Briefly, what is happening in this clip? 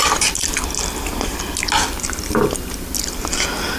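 Chewing and mouth sounds of a person eating a soft egg omelette in green chili sauce. Many short, irregular clicks.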